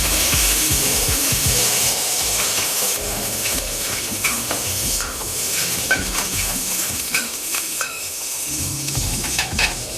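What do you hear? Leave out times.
Curry leaves, dried chilies, lemongrass and dried shrimp sizzling loudly in hot oil in a stainless steel wok.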